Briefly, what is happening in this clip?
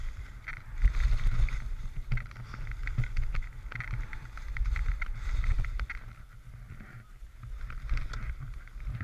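Skis hissing and scraping over fresh snow on a downhill run, with wind rumbling on the microphone.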